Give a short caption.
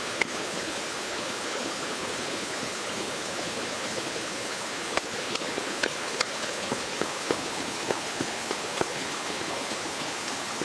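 Steady rushing of a nearby waterfall. Scattered sharp knocks cut through it.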